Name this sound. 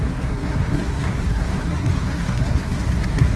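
car interior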